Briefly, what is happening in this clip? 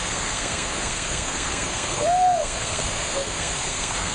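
Waterfall pouring into a pool, a steady rush of falling water.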